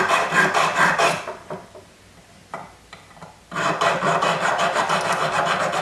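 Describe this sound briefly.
Small triangular needle file rasping back and forth on a metal strip, cutting a little notch at the back of a snake's head.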